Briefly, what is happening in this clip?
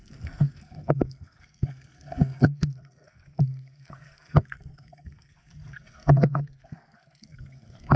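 Water sloshing and churning around an underwater camera held just below the surface.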